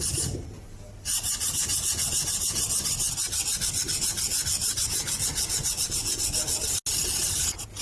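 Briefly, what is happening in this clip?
Steel chisel back being lapped on a wet diamond plate: quick, even back-and-forth scraping strokes in several runs with short pauses. The back is being flattened to remove a large burr.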